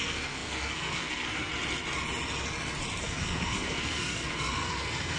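Steel hedge-shear blade pressed against a spinning grinding wheel: a steady grinding scrape of metal on the wheel as the blade's cutting edge is sharpened.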